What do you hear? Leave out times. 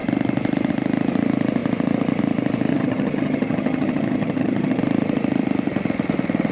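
Saito 80 four-stroke glow engine of an RC warbird model idling as the plane taxis.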